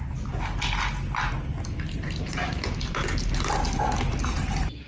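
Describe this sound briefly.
A corgi eating dry kibble from a bowl: irregular crunching, licking and clicks of kibble against the bowl.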